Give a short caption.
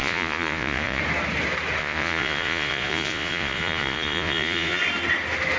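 Cars driving round the vertical wooden wall of a well-of-death pit: a loud, continuous rumble of engines and tyres on the planks, echoing in the drum.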